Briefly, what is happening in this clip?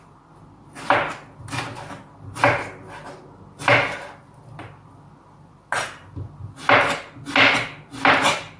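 Kitchen knife slicing a cucumber into rounds on a cutting board.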